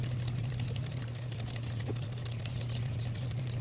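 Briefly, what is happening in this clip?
Small plastic and metal parts of a microwave turntable gear motor being handled and washed in a tub of lacquer thinner: faint, quick, irregular clicking and rustling, over a steady low hum.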